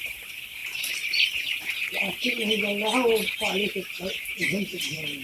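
A flock of eight-day-old chicks peeping together in a continuous high-pitched chorus of many small overlapping chirps.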